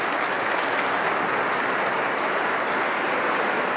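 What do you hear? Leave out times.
A large crowd applauding, dense and steady, kept up without a break.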